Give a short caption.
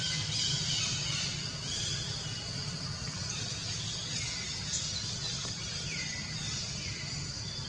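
Forest ambience.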